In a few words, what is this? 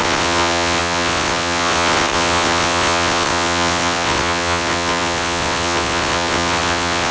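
river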